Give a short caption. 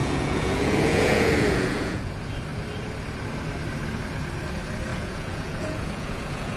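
City buses driving past one after another, their diesel engines running steadily.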